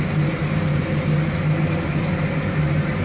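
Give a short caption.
Steady electric hum of a kitchen appliance motor such as a fan.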